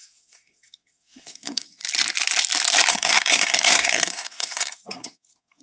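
Foil wrapper of a baseball card pack being torn open and crinkled by hand: a dense crackling tear starting about two seconds in and lasting some three seconds.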